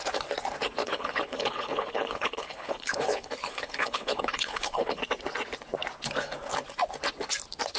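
Close-miked chewing of spicy boneless chicken feet, the cartilage giving a run of quick, irregular crunches and wet clicks.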